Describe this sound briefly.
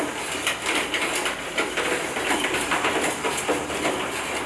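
Window roller shutter being lowered with a hand crank: the slats clatter and rattle steadily as it rolls down.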